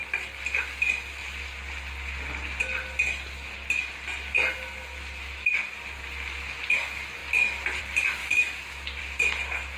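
Sliced onions and green chillies sizzling in mustard oil in a karahi, with a metal spatula scraping and clicking against the pan many times as they are stirred.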